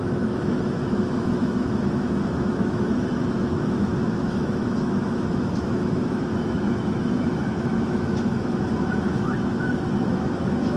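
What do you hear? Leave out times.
Daejeon Metro Line 1 subway train running through a tunnel, heard from inside the car: a steady rumble of wheels and running gear on the rails.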